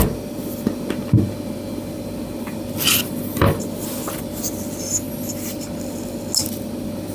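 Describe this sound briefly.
Handling noises from a Honda Fit plastic stick ignition coil being taken apart by hand, with its rubber boot and spring and a thin wire probe.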